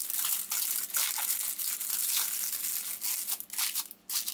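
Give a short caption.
Aluminium foil crinkling and crackling as hands fold and press it tightly around pork ribs.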